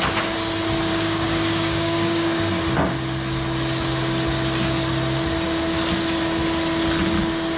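Shop vacuum running with a steady motor hum as its hose sucks leaves and debris out of the floor of an aluminum jon boat. A few sharp knocks come through, about half a second in, around the middle and near the end.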